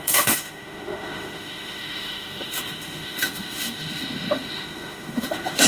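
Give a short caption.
Workshop handling sounds on a table saw's top: light taps and scrapes of wooden strips, a steel ruler and a plywood board.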